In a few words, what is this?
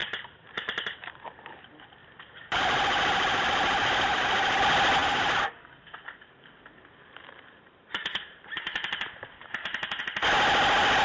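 airsoft gun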